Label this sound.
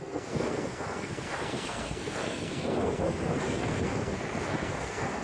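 board sliding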